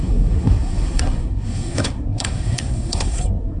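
Spacecraft cabin ambience: a steady low rumble with sharp mechanical clicks scattered through it, several coming in quick pairs.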